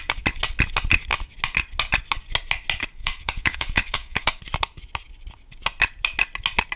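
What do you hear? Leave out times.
Office pins being handled in their box: a dense stream of tiny metallic clicks and ticks.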